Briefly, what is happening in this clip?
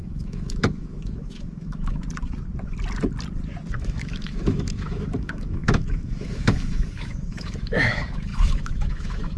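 Sea water lapping against the hull of a small drifting outrigger boat, with scattered light knocks and clicks from the handline and hands working on the boat.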